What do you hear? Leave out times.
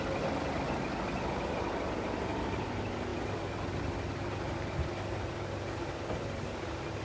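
A 2008 Scania P380 tipper truck's diesel engine running at idle.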